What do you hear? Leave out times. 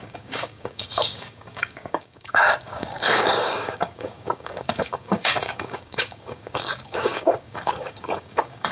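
Close-up sounds of a person eating chicken and mutton biryani with curry by hand: steady wet chewing, lip smacks and crunching, with fingers working through the rice and curry.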